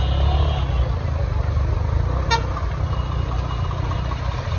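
Low, steady rumble of tractor and truck engines running in a slow-moving procession, with a short high horn toot in the first second and a brief sharp click about halfway.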